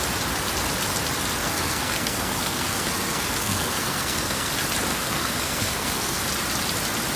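Heavy rain falling steadily, an even rushing hiss heard from under a covered walkway.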